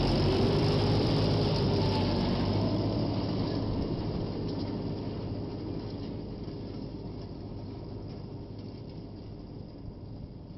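Pronar 5340 tractor running while towing a Samasz Z-410 rotary rake through hay, loud at first and fading steadily as it drives away.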